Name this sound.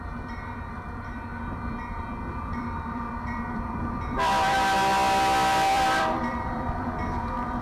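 train horn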